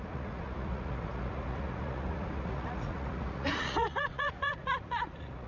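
Low, steady city-street traffic rumble. About four seconds in, a man breaks into laughter, a quick run of short repeated bursts.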